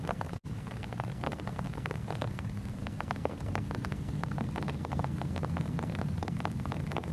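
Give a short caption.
Heavy summer rain falling in a dense patter of drops.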